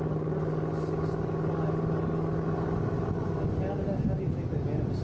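A vehicle engine running steadily with a low droning tone. The sound cuts off abruptly just before the end as the recording breaks.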